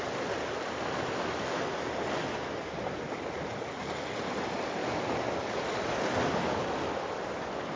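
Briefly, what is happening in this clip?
Waves washing against a jetty in a steady, surging wash, with some wind on the microphone.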